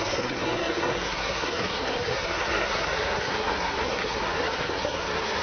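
Sikorsky S-70C helicopter running steadily, its rotor beating rapidly over the rush of its turbine engines.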